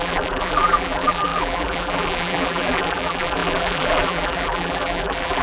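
Ocean surf washing steadily onto a sandy beach, an even rushing noise with no distinct breaks. About half a second in, a faint short bird call rises briefly above it.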